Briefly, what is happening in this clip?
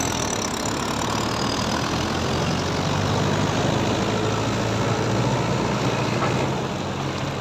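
Diesel engines of Mahindra Yuvo tractors running under load as they wade through deep water with trailers.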